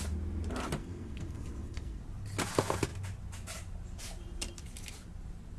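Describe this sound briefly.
Plastic and metal parts of a disassembled Brother DCP-T710W inkjet printer being handled and set down.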